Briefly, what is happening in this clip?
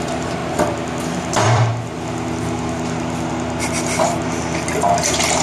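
Cut-glass water pitcher handled over a glass tabletop and water poured into a glass tumbler.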